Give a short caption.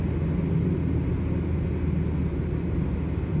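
Steady engine and road rumble of a car driving on a highway, heard from inside the cabin.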